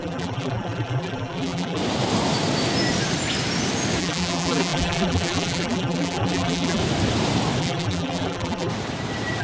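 Strong wind rushing through mountain rainforest, rising in a gust from about one and a half seconds in and easing again near the end. A bird gives a short run of high notes stepping upward partway through, and a short falling call comes near the end.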